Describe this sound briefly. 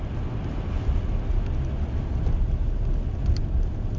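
Steady road noise inside a moving car: tyres running on a slushy, snow-covered road with the engine's low hum, and a few light ticks.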